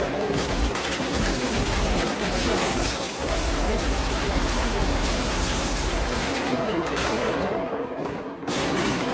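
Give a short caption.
Sustained automatic rifle fire, long dense bursts from several guns overlapping almost without a break.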